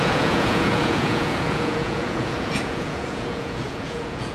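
EH500 electric freight locomotive passing close by, then its container wagons rolling past: a steady rumble of wheels on rails that eases slightly, with a sharp click about two and a half seconds in and a few fainter clicks after.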